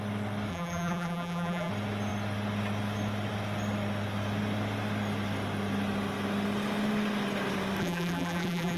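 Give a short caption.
Caterpillar D6R XL bulldozer's diesel engine running steadily as the dozer pushes and grades dirt.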